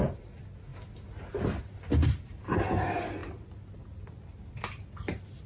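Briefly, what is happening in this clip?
Handling noise from thin insulated wire on a wooden worktop: a few scattered light knocks and clicks, and a brief rustling scrape as the wire is pulled across the wood.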